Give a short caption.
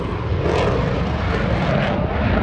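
Eurofighter Typhoon's twin EJ200 turbofan engines, loud jet noise with crackle.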